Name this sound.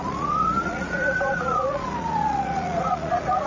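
siren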